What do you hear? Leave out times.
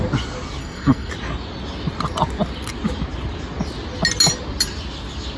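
Metal spoon clinking against a small ceramic dish.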